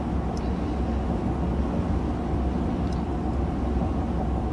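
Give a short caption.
Steady low rumble of road and engine noise inside a moving car's cabin on a highway.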